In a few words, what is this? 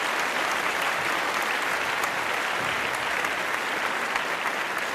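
applause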